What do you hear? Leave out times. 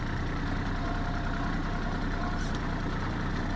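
A vehicle engine running steadily while driven, with a faint wavering whine over the low hum.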